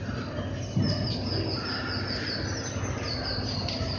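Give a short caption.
A bird calling in two quick runs of short, high, evenly repeated chirps, over a steady low background rumble. A soft low thump comes just before the first run.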